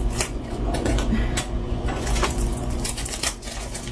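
Crinkling and sharp clicks of a soap bar's paper wrapping being handled and opened by hand, in an irregular run with a few louder snaps.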